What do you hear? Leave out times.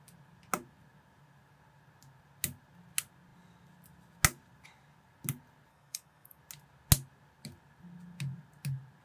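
Small Lego-compatible plastic bricks clicking and snapping as they are pressed together by hand.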